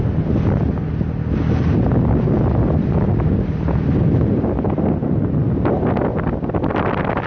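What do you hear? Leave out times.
Motorboat's 130 hp engine running steadily under way, a low drone, with wind buffeting the microphone and water rushing past the hull.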